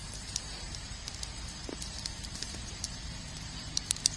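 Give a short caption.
Wood fire crackling in a steel fire ring, with irregular sharp pops scattered throughout.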